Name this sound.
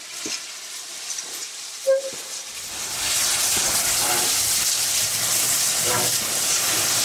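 steam locomotive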